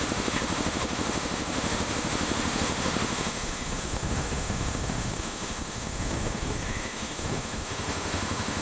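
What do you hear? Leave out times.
Band sawmill running and sawing dry teak offcuts into 2 cm boards.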